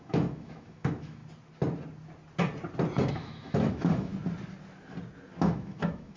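Sharp, irregular metallic knocks and clicks, about a dozen, bunched in the middle, as the pivot bolt is worked out of the 1948 Ford F1's cowl vent handle.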